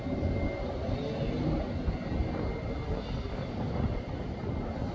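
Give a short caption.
Boeing 787-9 airliner's jet engines on the landing rollout: a steady low rumble with a faint high whine.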